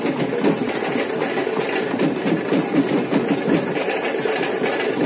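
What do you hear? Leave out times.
Loud, fast drumming in an unbroken rhythm by a folk drum troupe playing large frame drums and other hand-beaten drums.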